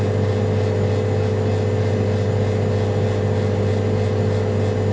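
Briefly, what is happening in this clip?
Vending machine humming: a steady low hum with a fainter, higher steady tone above it, unchanging throughout.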